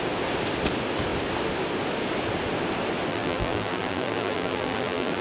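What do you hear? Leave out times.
Steady rushing outdoor noise, even throughout, with no distinct events standing out.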